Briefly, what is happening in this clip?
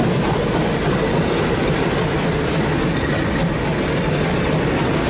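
V/Line N-class diesel locomotive N472 passing at slow speed with its engine running. The train's passenger carriages follow, rolling by with steady wheel clatter.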